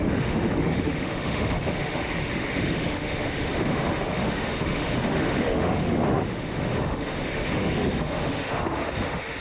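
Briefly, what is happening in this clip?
Wind rushing over an action camera's microphone, mixed with the rumble of a fat bike's tyres rolling over a dirt forest trail.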